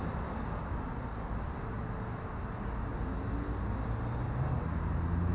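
Background street traffic: a steady rumble of road noise, with a vehicle engine's low hum building up and growing louder in the second half.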